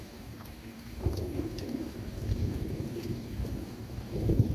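A low rumble of thunder sets in suddenly about a second in and swells again near the end, over rain.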